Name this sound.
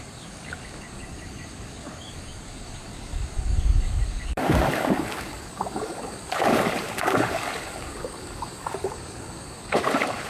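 water splashing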